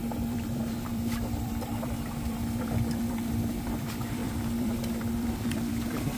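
Small 12-volt pump running in a cooler live well, a steady hum over the churning and bubbling of the circulating water.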